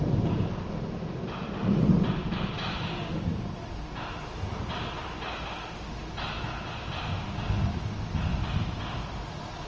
park window - before rain, before lunch
Maribor, Slovenia, June 2014